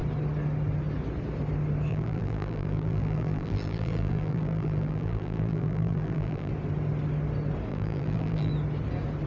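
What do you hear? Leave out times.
Steady low hum from the cruise ship's machinery over a rushing background of wind and sea. The hum drops out briefly now and then, and a few faint seagull calls come through.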